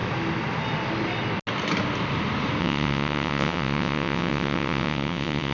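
Petrol pump filling a motorcycle's fuel tank: fuel rushing steadily through the nozzle over the pump's low hum, broken by a momentary dropout about one and a half seconds in.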